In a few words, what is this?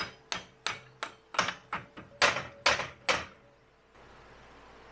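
hammer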